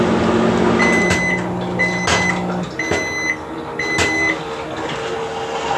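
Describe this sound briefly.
GE JES2051SN4SS microwave running with a steady hum while a bag of microwave popcorn gives a few scattered pops, the last of the popping.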